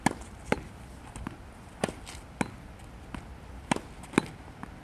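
A tennis ball being rallied off a practice wall: sharp pops of the racket strings meeting the ball, the ball hitting the wall and bouncing on the hard court. The loud hits come in pairs about half a second apart, repeating every couple of seconds, with softer bounces between.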